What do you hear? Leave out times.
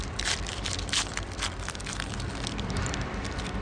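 Crackling and clicking of trading cards and their plastic packaging being handled, many short sharp crackles over a steady low hum.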